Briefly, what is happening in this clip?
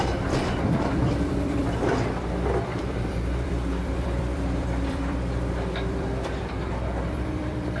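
Komatsu PC200 hydraulic excavator's diesel engine running steadily under load as it digs a muddy river bank.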